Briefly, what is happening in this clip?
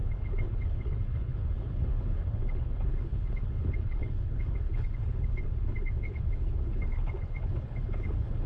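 Steady low rumble of wind buffeting the microphone while riding, with a faint high ticking that comes and goes throughout.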